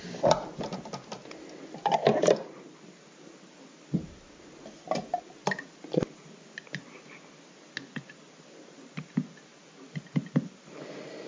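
Scattered clinks and knocks as glass canning jars are lifted out of an electric canner's metal inner pot and set down on the counter, a dozen or so short separate hits.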